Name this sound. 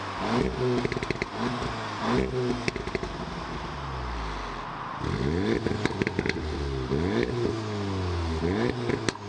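car exhaust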